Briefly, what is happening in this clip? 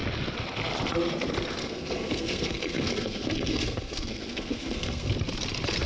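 Mountain bike riding down a rocky dirt trail: tyres crunching over dirt and stones.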